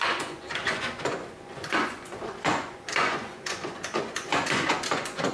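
Hand ratchet clicking in short repeated strokes as a bolt is snugged up.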